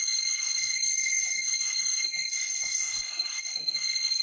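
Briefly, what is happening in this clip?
Table-mounted wood router running with a steady high-pitched whine while a board is pattern-trimmed against a bearing-guided bit, copying its edge from a template board.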